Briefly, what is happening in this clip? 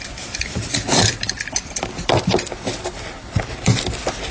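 Trading-card packaging being torn open and crinkled by hand, in repeated bouts with sharp clicks and rustles.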